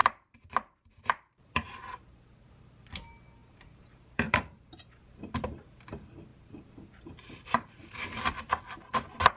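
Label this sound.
knife chopping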